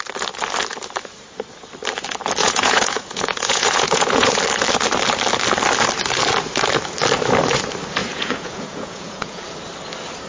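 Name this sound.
plastic sheet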